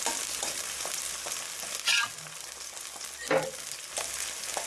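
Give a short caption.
A metal spoon stirring and knocking against a stainless steel pot of vegetables in stock, over a steady sizzling hiss from the pot.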